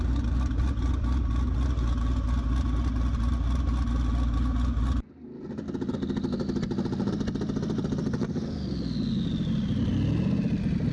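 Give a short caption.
Loud turbocharged engine of a modified old pickup truck running with a fast, rough firing pulse and a whine on top.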